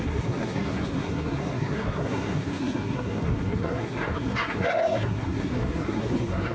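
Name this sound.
diesel locomotive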